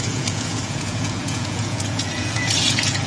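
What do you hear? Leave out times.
Wooden spatula stirring ground pork in a metal pot, with scattered scraping clicks.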